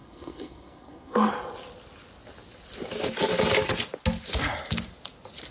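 A log being handled: one sharp knock of wood a little over a second in, then scraping and a few more knocks as the log is dragged over rock and laid across another log.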